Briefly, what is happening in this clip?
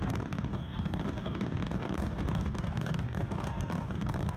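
Fireworks display heard from the crowd: aerial shells bursting one after another in a dense, continuous run of booms and crackle over a steady low rumble.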